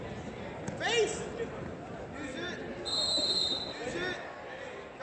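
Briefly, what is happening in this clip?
Coaches and spectators shouting short calls at wrestlers in a large gym hall, in several separate bursts.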